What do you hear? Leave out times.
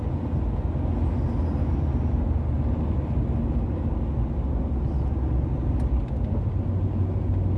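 A car driving, heard from inside the cabin.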